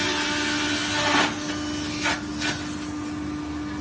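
ENERPAT wood sawdust machine running: a steady motor hum under a loud rushing hiss as sawdust is blown out of the chute. The hiss drops away about one and a half seconds in, leaving the hum and two brief noises a little later.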